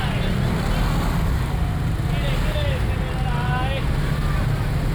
Sec., Jiangning Rd., Banqiao Dist., New Taipei City - Walking through the traditional market
Walking through the traditional market, Cries of street vendors, A large of motorcycles and people are moving in the same street